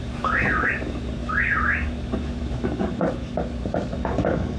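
A high warbling chirp that rises, falls and rises again, repeating about once a second, twice in the first two seconds. After that comes a run of sharp clicks and taps, like small parts being handled on a bench.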